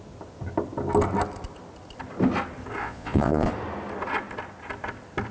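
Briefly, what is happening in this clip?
Metal clicks and clinks of a steel spanner and nuts as the nuts are taken off wall-mounted basin bolts.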